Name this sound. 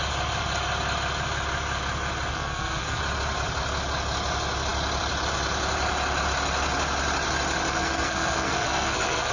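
diesel engine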